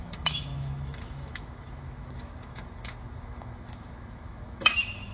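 Baseball bat hitting balls in batting practice: two sharp hits with a brief ringing ping, one about half a second in and a louder one near the end, with fainter clicks between.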